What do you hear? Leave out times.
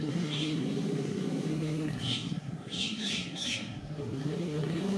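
A motor vehicle's engine running.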